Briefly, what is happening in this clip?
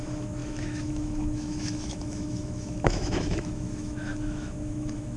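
Hands working a valve and pipe fittings into place.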